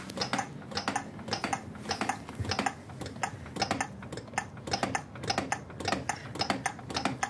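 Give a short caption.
Chest compressions on a CPR training manikin.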